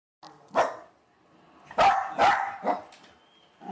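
Silky Terrier barking sharply in reaction to a dog on the TV: one bark, then three quick barks about two seconds in, and a softer one near the end.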